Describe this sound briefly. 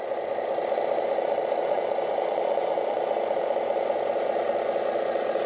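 Radio-controlled model fire trucks running steadily with an engine-like idle and a fast rattling pulse.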